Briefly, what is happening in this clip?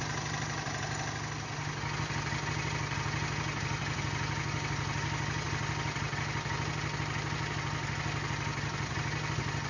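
A vehicle's engine idling steadily, heard close up.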